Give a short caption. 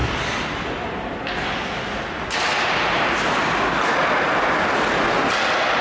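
Ice hockey rink sounds: skate blades scraping and hissing on the ice, with a couple of low thuds.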